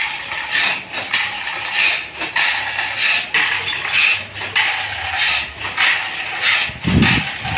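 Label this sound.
sawmill machine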